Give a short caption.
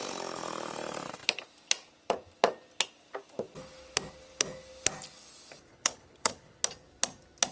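Chainsaw cutting into a wooden boat keel in three bursts, its pitch wavering under load. In between, a hammer strikes a chisel paring the wood: a slow run of knocks.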